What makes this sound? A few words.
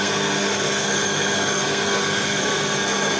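hum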